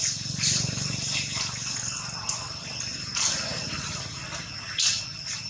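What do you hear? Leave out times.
Steady high-pitched drone of crickets or cicadas.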